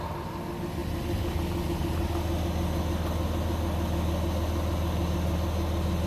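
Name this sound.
crane engine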